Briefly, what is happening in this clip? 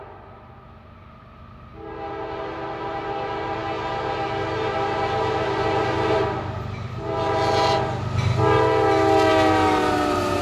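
CSX freight train led by GE ES40DC and CW44AH diesel locomotives approaching and passing, the air horn sounding long, long, short, long, the grade-crossing signal, over the engines' rumble.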